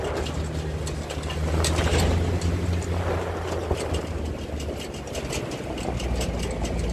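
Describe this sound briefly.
Vehicle engine running steadily at low speed on a gravel road, with many small clicks and crackles of gravel and stones under the tyres.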